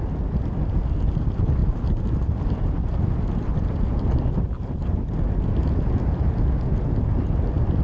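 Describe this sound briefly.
Wind buffeting the microphone of a camera hanging beneath a high-altitude balloon in flight: a low, noisy rush that swells and eases several times.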